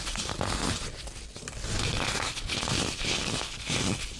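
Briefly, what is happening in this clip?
Hands crushing and crumbling pressed baking soda cups: a dry, dense crunching and crackling of chalky chunks breaking apart.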